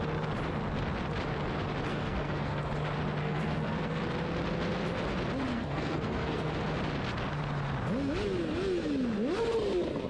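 Motorcycle engine running steadily under a strong rush of wind and road noise. About eight seconds in it revs up and drops back several times as it shifts through the gears, then winds down.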